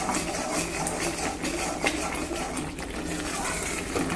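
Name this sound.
stirring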